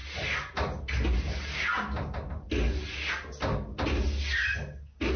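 Rubber squeegee blade pulled in repeated strokes across a wet glass shower screen, each stroke starting with a knock or thump from the glass panel. A few short squeaks from the blade come partway through.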